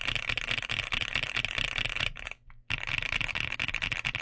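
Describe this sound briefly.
Ajazz AC100 mechanical keyboard with Butter Ice Cream linear switches and doubleshot PBT Cherry-profile keycaps.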